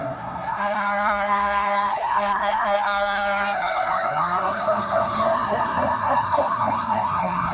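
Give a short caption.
Sirens of several fire engines and a tower ladder truck responding, overlapping.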